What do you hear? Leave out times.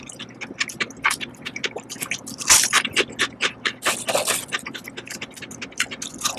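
Lay's Texas BBQ potato chips being crunched and chewed close to the microphone.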